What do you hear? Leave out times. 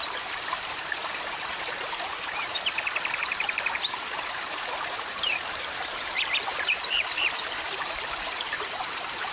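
A small forest stream trickling and flowing steadily, with scattered short clicks and cracks.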